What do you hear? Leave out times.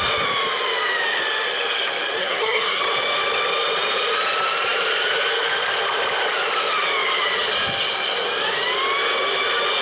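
Electric motor of a Playmobil radio-controlled freight train, whining steadily as it runs along its plastic track.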